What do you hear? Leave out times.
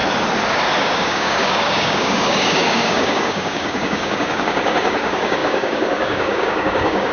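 SBB regional electric train passing close by at speed.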